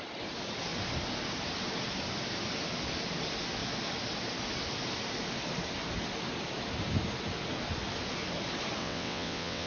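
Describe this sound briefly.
Steady rushing hiss of water running through an aquarium system's plumbing and overflow.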